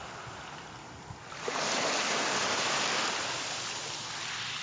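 Small waves breaking and washing up the beach, with some wind on the microphone; the wash swells loudest about one and a half seconds in and then slowly fades.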